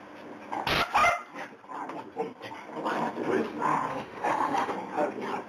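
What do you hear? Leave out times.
Jack Russell terriers and a Border Collie growling and barking in rough play, tugging at a stuffed toy, with a few sharp knocks.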